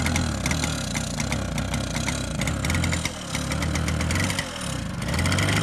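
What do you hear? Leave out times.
Honda Express NC50's 49 cc two-stroke single being pedal-cranked with a few clicks and knocks.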